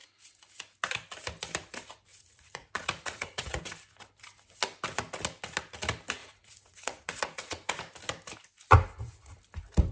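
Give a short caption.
A deck of tarot cards being shuffled by hand: a long run of quick, dense card clicks.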